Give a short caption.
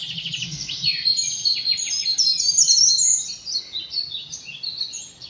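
Several songbirds singing together in woodland: a dense chorus of high chirps and trills that swells and fades in waves.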